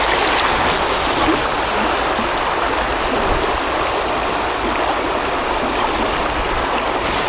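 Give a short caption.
Shallow freestone river running over stones in a riffle: a steady rush of water.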